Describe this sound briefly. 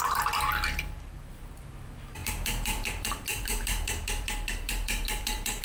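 Wooden chopsticks beating eggs in a ceramic bowl.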